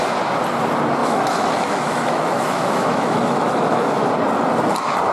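Steady noise of an ice hockey game in an arena: skates on the ice and crowd murmur, with a sharp crack about five seconds in.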